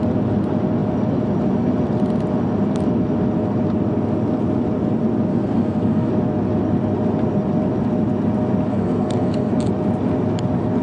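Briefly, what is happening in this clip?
Steady cabin noise inside an airliner descending on approach to land: engines and rushing air, with a steady low hum.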